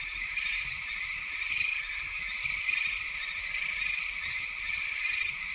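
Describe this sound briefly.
Crickets chirping without a break: a steady high trill.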